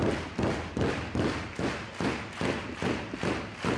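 A crowd clapping in steady unison, about three claps a second.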